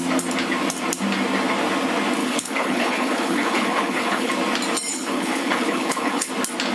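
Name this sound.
hammer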